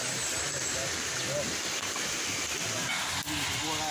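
Steady rushing of a nearby stream, with a couple of faint clicks.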